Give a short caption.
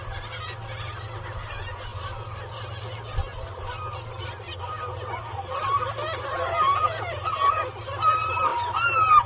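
A black-legged kittiwake nesting colony calling: a constant din of many birds.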